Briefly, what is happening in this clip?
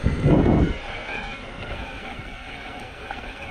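Mountain bike riding along a dirt trail: continuous tyre and trail noise.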